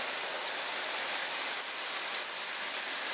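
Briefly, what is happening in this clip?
Live steam model locomotive running with a freight train, steam hissing over the running noise of the engine and cars on the rails.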